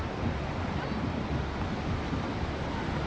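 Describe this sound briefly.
Small waves washing up on a sandy beach, with wind rumbling on the microphone.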